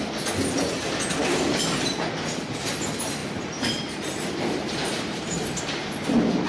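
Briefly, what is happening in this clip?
Waste-sorting line running loudly: conveyor belts and screening machinery give a steady mechanical din, with irregular knocks and rattles of debris on the belt.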